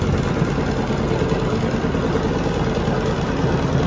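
Domestic sewing machine running steadily at high speed, its needle stitching free-motion quilting along an acrylic ruler template.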